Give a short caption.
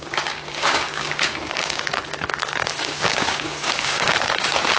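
Clear plastic snack bags crinkling and rustling as they are handled and opened, in irregular bursts, over a steady low hum.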